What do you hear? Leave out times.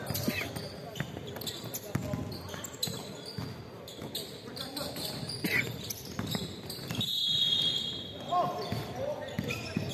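Basketball game in a gym: the ball bouncing on a hardwood court under players' shouts and calls, all echoing in the large hall.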